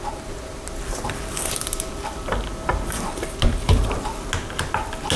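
Ratchet-head torque wrench clicking and tapping on the bolts of a snowblower auger's worm gear case as they are tightened to about 100 inch-pounds in sequence. The clicks come faster and louder, with one sharp click near the end, then the sound cuts off suddenly.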